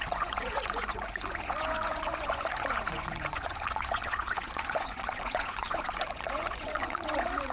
R. do Bairro dos Freixos, Boidobra, Portugal - Caminhada PreAmp
Parque Multiusos Duppigheim - Tascam DR-05 - PreAmp - Projeto Abraça a Escola